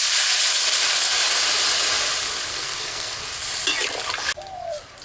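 Water poured into a kadai of vegetables frying in hot mustard oil, hitting the oil with a sudden loud sizzle that slowly dies down over about four seconds.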